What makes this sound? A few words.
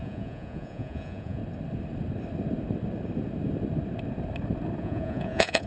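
wind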